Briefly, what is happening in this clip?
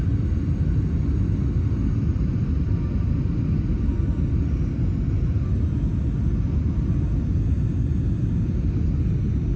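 Steady low rumble inside the cabin of an Airbus A321-200 airliner descending on approach.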